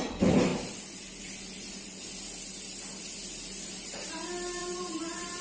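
Loud clatter of kitchenware being set down, with a second knock just after, as a cover is put over the bowl of soaking chicken. About three and a half seconds in, a woman's voice sings a drawn-out note for a couple of seconds.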